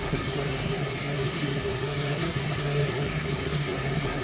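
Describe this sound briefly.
Tower air fryer oven running mid-cook: its fan gives a steady hum with an even rush of air.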